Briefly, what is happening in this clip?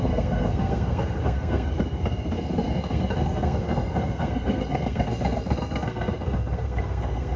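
MBTA commuter rail train passing at speed: the wheels running on the rails build from faint to loud as the coaches go by.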